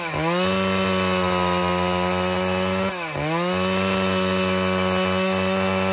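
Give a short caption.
Stihl MS381 two-stroke chainsaw running under full throttle, ripping boards lengthwise from an angico preto hardwood log. Its engine note holds steady and dips briefly.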